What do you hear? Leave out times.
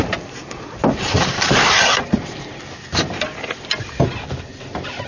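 Knocks, clicks and rattles of a long-handled landing net being picked up and handled in a fishing boat.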